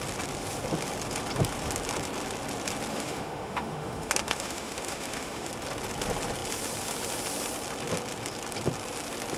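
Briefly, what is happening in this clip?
Light rain falling, with scattered drops landing in sharp little taps.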